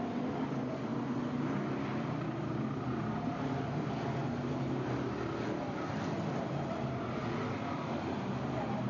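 Several BriSCA F1 stock cars' V8 engines running together as the pack laps the oval, a loud steady engine drone with no single event standing out.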